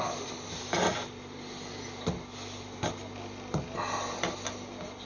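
Kitchen knife chopping softened butter on a bamboo cutting board: several short knocks of the blade against the wood at irregular intervals.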